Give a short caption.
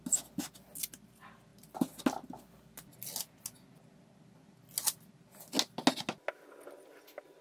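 Wooden blocks and plywood pieces handled and set against each other and the work surface: an irregular string of sharp clicks and knocks with short scrapes.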